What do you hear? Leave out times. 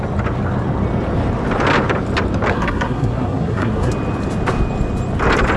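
Cast net being handled and thrown from a small boat: short swishing surges as it is swung.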